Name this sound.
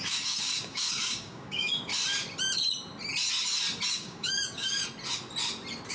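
lorikeet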